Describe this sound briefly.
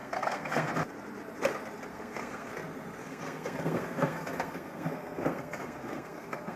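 JCB backhoe loader's diesel engine running while its bucket digs and scrapes through broken asphalt and old concrete curb stones.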